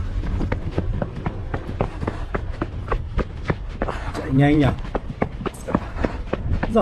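Footsteps of a man running up stone stairs, quick footfalls at about three to four a second. His voice sounds briefly twice, about halfway through and near the end.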